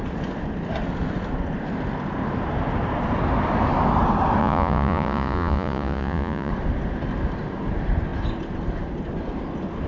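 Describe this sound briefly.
Wind rushing over the microphone of a camera riding on a moving bicycle, mixed with the rumble of the bike rolling along a paved trail.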